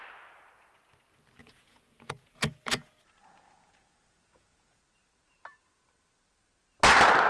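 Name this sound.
air rifle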